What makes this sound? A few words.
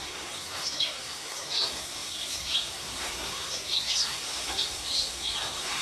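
bird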